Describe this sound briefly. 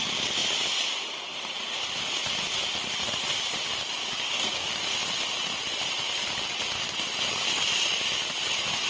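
Low-noise ground fountain fireworks spraying sparks: a continuous hiss peppered with fine crackling.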